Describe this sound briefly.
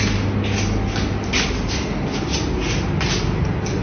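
Soft, irregular shuffling steps and rustles over a steady low hum in a quiet room.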